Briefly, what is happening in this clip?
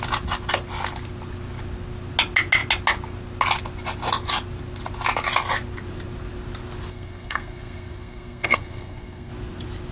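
A small metal tool scraping and breaking up pressed eyeshadow powder in its compact pan.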